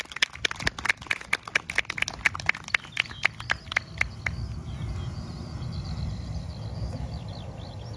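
A small audience clapping, a few people's claps that thin out and stop about four seconds in. After that comes a steady low rumble with faint high chirping.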